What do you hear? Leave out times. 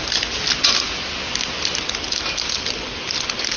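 Clear plastic flow-wrap film crinkling and crackling in irregular bursts as a hand handles the wrapped packs.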